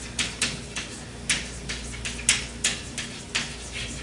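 Chalk writing on a blackboard: a string of short, sharp, irregular taps and scrapes, a few each second, as letters are written.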